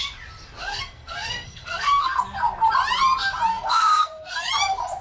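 Australian magpies calling: a juvenile's harsh, rising begging squawks repeated about twice a second, with a stretch of adult warbling in the middle.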